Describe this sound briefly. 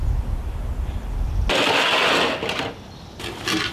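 Hands-on potting sounds.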